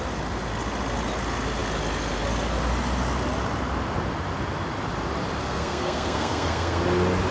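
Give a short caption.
Street ambience: road traffic running past.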